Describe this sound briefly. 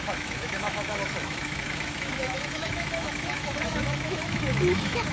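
4x4 SUV engine running low and steady as the vehicle crawls through mud.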